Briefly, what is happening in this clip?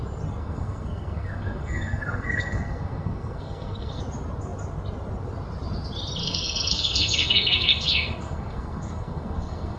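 Wild birds calling: a few short chirps dropping in pitch, and two louder, longer trilling songs, over a steady low background noise.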